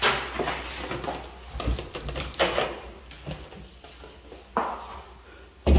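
Footsteps on a hard floor inside a small room, with a few light knocks, then one loud, deep thump about six seconds in.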